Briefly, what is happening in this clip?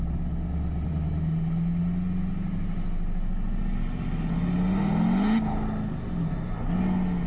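Duramax V8 turbodiesel of a truck, heard from inside the cab while driving: a steady engine note with road noise that climbs in pitch and drops back a few times as the truck pulls and is shifted through the gears.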